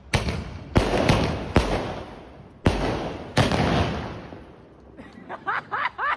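Multi-shot aerial firework box (a 'sky shot' cake) firing shot after shot: six sharp bangs in about three and a half seconds, each followed by a crackling, rumbling tail, then dying away.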